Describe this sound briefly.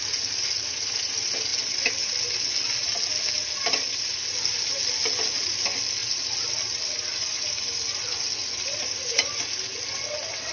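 Masala-stuffed small brinjals sizzling steadily in hot oil in a frying pan, with a steel spoon clinking against the pan now and then as they are turned.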